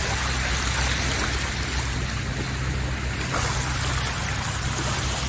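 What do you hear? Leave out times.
Small waves of a calm sea lapping and washing up the shore, a soft continuous hiss swelling into louder washes a few times, with a low steady rumble underneath.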